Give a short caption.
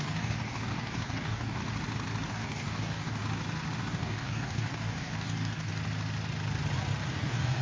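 Diesel tractor engine running steadily.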